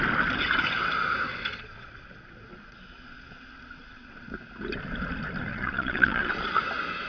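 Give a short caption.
Scuba diver breathing through a regulator underwater.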